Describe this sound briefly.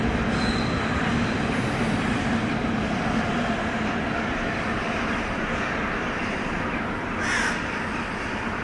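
Crows and rooks calling as a flock flies off from the roost, set against a loud, steady city rumble with a low hum.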